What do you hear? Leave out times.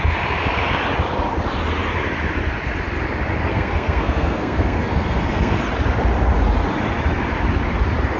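Road traffic passing, its tyre noise swelling and fading as vehicles go by, with wind rumbling on the microphone.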